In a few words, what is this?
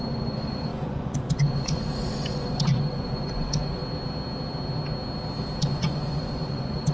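computer mouse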